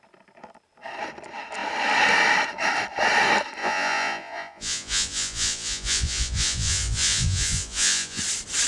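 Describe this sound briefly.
Stiff bristle push broom scrubbing the bark of an ash log in rapid, even back-and-forth strokes, a dry scratching rasp.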